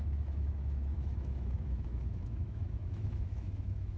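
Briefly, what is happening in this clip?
A vehicle's engine and road noise drone steadily as it drives.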